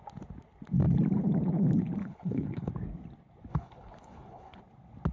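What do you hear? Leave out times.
Scuba diver's exhaled bubbles heard underwater.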